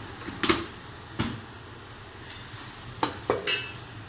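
Onion and tomato masala sizzling in a large aluminium pot as a metal ladle stirs it, knocking and scraping against the pot about five times. The spices are being fried in the oil before water is added for the gravy.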